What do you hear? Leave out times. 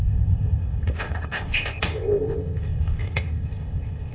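Light clicks and scrapes of a cardboard drawer as a cat paws and noses around inside it, over a steady low rumble.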